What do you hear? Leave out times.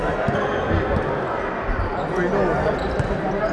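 Basketball game sounds in a large hall.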